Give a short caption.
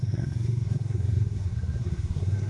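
Polaris RZR XP 1000 side-by-side's twin-cylinder engine running under load at low revs, the revs rising and falling again and again as it crawls up over rock ledges.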